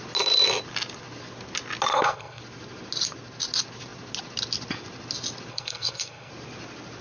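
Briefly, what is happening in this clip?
Small tools and screwdriver bits being handled: a series of sharp clicks and light metallic clinks as a plastic screwdriver bit set is opened and bits are picked out.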